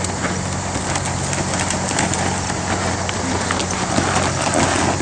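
Quarter Horse's hoofbeats at a canter (lope) on arena dirt, heard as scattered soft thuds over a steady low hum.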